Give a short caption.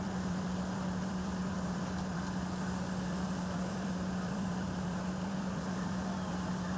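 Fire apparatus engine running steadily at constant speed: a steady low hum over an even wash of noise.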